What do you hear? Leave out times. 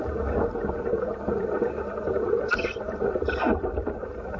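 Muffled, steady underwater rumble and hiss, picked up by a submerged camera. A few sharp clicks and knocks stand out.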